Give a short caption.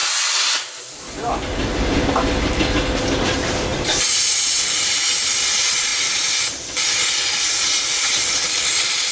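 Plasma cutter hissing steadily as its arc cuts through a car's suspension control arm to free the silent-block bushings.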